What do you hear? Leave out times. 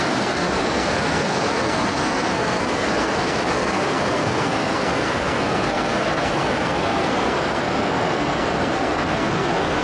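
Whitewater river rushing over boulders and small cascades: a steady, loud rush of water.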